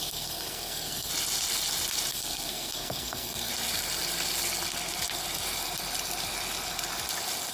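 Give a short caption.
Bacon sizzling and spattering in a small frying pan on a single-burner cartridge gas stove, with frequent sharp crackles.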